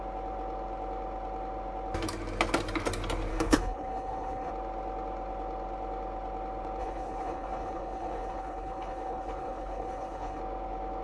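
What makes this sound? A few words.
clicking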